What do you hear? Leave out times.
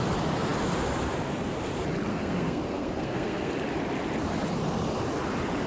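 Ocean surf breaking and washing in foam over the shore, a steady rush of water, with wind buffeting the microphone.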